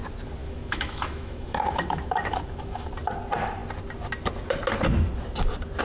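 Plastic battery-box cover being fitted over a trailer's breakaway battery: scattered clicks, knocks and rubbing of plastic. The loudest is a dull thump about four and a half seconds in as the cover is pressed down.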